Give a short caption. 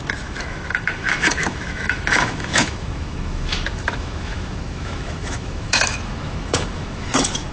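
Pens rattling and clicking as they are picked out of a desk pen pot.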